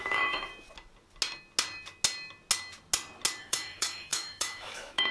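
Hand hammer striking a hot mild-steel flat bar over the anvil horn to bend a blacksmith-made leg vice spring. About a dozen blows come in a steady rhythm, two to three a second, starting about a second in, and each leaves a bright, lingering ring from the anvil.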